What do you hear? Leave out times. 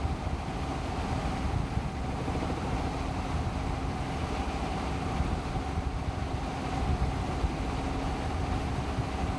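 Helicopter in steady flight: engine and rotor noise with a low, fluctuating rumble and a steady hum running through it, wind rushing over the microphone.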